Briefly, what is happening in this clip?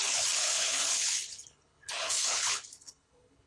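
A 12 V D775 DC motor driving a homemade impeller water pump, with its whine and water spraying and splashing.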